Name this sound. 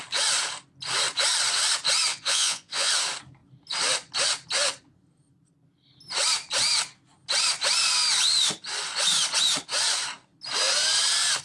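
power drill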